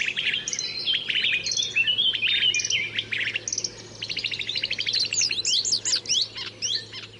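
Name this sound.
songbird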